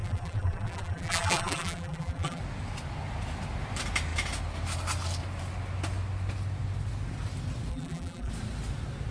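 Steady low rumble of road traffic, with two short bouts of clattering and clinking: one about a second in, another about three and a half seconds in.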